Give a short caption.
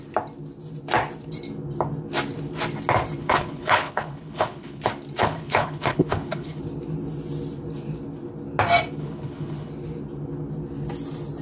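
Chef's knife chopping spring onions on a plastic cutting board.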